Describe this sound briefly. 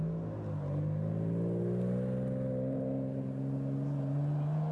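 Ferrari Enzo's V12 engine running at low revs.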